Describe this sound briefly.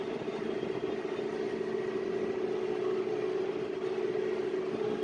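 John Deere 5100E tractor's diesel engine running steadily under load while pulling a John Deere 435 round baler along a hay windrow, a constant mechanical drone.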